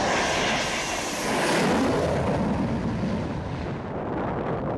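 Propeller aircraft flying low past, its engines droning. The sound is loudest about two seconds in, and the pitch drops as it passes.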